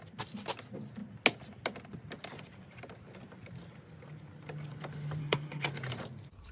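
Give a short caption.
Light plastic clicks and taps from a BMW E91's plastic kidney grille being worked out of the bumper, its clip tabs pushed in and popping free. The clicks are scattered, with a few sharper ones among them.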